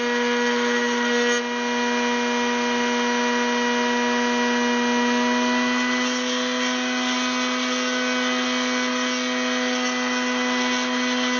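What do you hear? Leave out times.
Electric bench grinder running steadily, with a constant motor hum and a continuous hiss as a steel sword blade is held against its wheel and ground.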